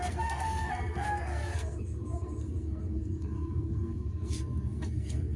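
A rooster crowing once, one call of nearly two seconds near the start, over a low steady hum and a few faint clicks.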